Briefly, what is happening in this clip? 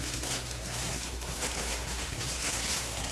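Disposable plastic gloves crinkling and rustling as hands press and spread cooked rice over a sheet of dried seaweed and lay fillings on it, with many small crackly ticks. A steady low hum runs underneath.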